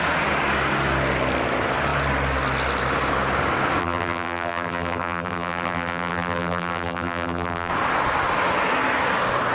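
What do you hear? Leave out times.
Car engine and road noise heard from inside a moving car, steady throughout, with the engine note shifting as the car changes speed.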